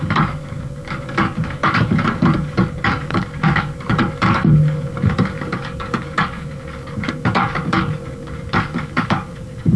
Punnetts Town, UK - Rain Drops Corrugated Iron Sheet
Following misty drizzly morning recorded rain drops falling onto abandoned corrugated iron sheet under hedge (also light rain and eerie sound of plane passing). Tascam DR-05 with homemade contact microphone.
Heathfield, UK, 1 January 2017, 13:10